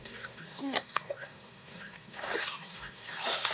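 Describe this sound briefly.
Pond water sloshing and splashing around a person wading waist-deep and moving his arms through it, with a few separate splashes spread through. A steady high insect chirring runs underneath.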